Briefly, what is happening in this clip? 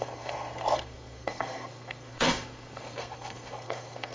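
Cardboard retail box being handled and opened on a table: scattered rustling scrapes and sharp knocks.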